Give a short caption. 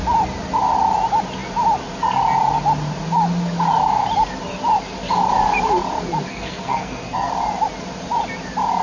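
Wild animal call.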